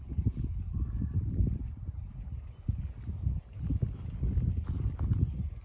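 Crickets trilling steadily, a single high unbroken tone. Over it, wind buffets the microphone in irregular gusts of low rumble, louder than the crickets.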